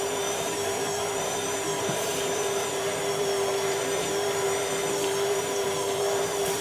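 Electric stand mixer motor running at a steady speed with a constant whine, its beater mixing crumbly pastry dough in a steel bowl.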